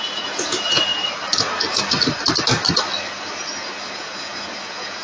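Typing on a computer keyboard: a quick run of about a dozen keystrokes between one and a half and three seconds in, then two more near the end.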